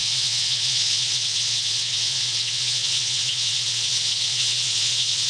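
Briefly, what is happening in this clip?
Breaded rock cod pieces sizzling in shallow oil in a cast-iron skillet: a steady, even hiss, with a constant low hum underneath.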